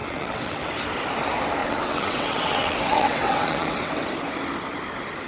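Road traffic: a car going by, its tyre and engine noise swelling around the middle and fading again toward the end.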